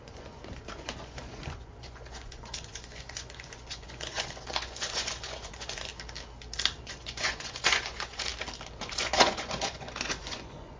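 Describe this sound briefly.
Trading card packs being opened: soft, irregular crinkling and tearing of the pack wrappers, with a handful of louder crackles.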